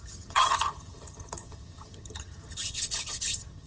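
Handling noise from a styrofoam ball and cone held in the hands, rubbing against each other: a short sharp scrape about half a second in, then a soft rubbing hiss near three seconds.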